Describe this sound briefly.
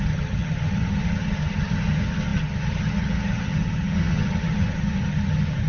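Nissan Patrol GR driving steadily on a paved road: a continuous low engine drone mixed with tyre and wind noise, heard from a camera mounted on the outside of the vehicle.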